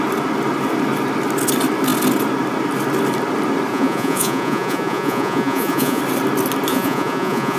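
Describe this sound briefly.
Irregular short crackles of shredded paper strips rustling as they are handled and worked into a dove's nest, over a steady low room hum.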